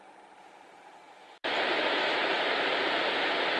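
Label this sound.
river rapids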